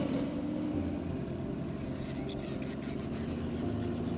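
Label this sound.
helicopter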